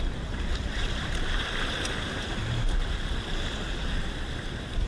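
Sea water washing and sloshing against breakwall rocks, a steady wash with a few faint ticks.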